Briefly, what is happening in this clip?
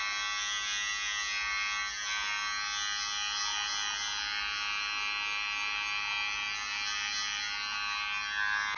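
Barber's electric hair clippers running with a faint, steady buzz.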